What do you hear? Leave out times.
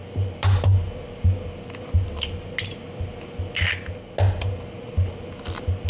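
Sharp clicks and knocks of eggs being cracked and ingredients handled over a glass mixing bowl.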